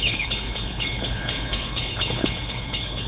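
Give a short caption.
EMD F40PH-2 diesel locomotive approaching at a distance, a steady low engine drone.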